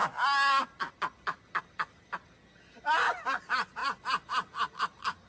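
A man laughing hard: a loud high-pitched outburst, then a run of short rhythmic laugh pulses at about four a second, and a second loud outburst a little past halfway, followed by another run of pulses.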